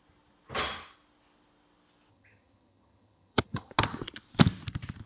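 Handling noise: one short swish about half a second in, then a rapid cluster of sharp knocks and clicks near the end as a hand grips and handles the recording phone. No blender is running.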